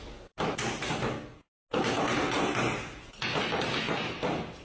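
A few sharp knocks about a second apart, each ringing and fading out, with short cuts of dead silence between them.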